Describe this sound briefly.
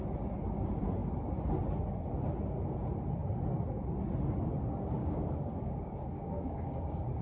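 London Underground 1972 Stock tube train running through a tunnel, heard from inside the carriage: a loud, steady rumble of the moving train.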